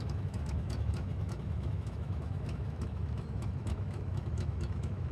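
Antique farm tractor engines running at low speed as they parade by: a steady low engine drone with irregular quick ticks over it.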